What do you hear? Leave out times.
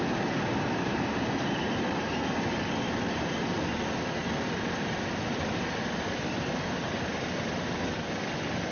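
Industrial air-bubble vegetable washing machine running: a loud, steady mix of motor hum and rushing water from its spray bars and wash tank, with a faint steady whine.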